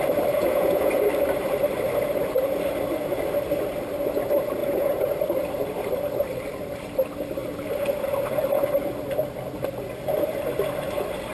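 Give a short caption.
Swimming-pool water heard from underwater: a muffled, steady crackling wash with bubbling and small clicks from swimmers in fins kicking and churning the water near the surface.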